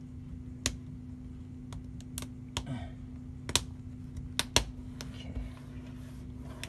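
Plastic screen bezel of an HP Pavilion 15 laptop being pressed back onto the display lid. Its clips snap into place with about eight sharp, irregularly spaced clicks, a few of them loud.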